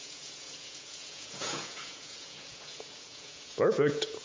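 Red juice being poured from a plastic bottle into a glass tumbler: a faint, steady pouring hiss, with a brief louder rush about one and a half seconds in.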